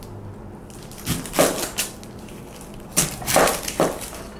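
Chef's knife cutting through a red onion onto a cutting board: two sharp chops about a second in, then three more in quick succession about three seconds in.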